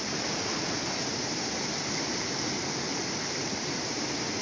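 Muddy river in sudden flood churning over rocks and rapids: a steady, loud rush of fast water.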